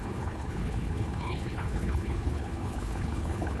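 Muscle-car V8 engines idling: a low, steady rumble, with faint voices in the background.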